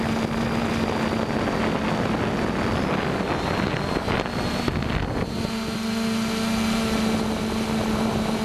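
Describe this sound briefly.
A camera drone's propellers and motors hum steadily at one pitch.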